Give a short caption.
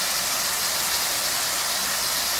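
Shrimp frying in margarine in a wok: a steady sizzling hiss while Sprite soda is poured into the hot pan.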